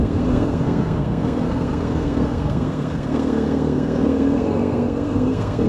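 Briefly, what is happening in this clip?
Dirt bike engine running while riding along a dirt road, its pitch wavering with the throttle.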